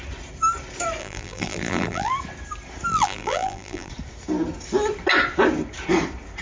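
Seven-week-old hunting-dog puppies whining and yipping with high, sliding cries, then a run of short barks in the second half, the loudest about five seconds in.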